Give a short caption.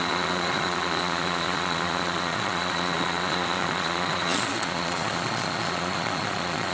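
Fire rescue truck's diesel engine running steadily, heard from inside the cab.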